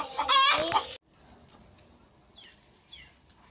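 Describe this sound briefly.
Chickens clucking.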